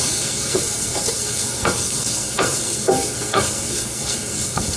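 Onions and spice powders sizzling in oil in a stainless steel frying pan as they are stirred with a wooden spatula, which knocks sharply against the pan several times.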